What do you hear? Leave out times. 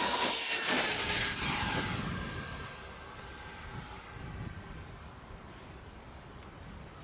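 Twin electric ducted fans of a Skymaster A-10 radio-controlled model jet whining at full throttle for takeoff.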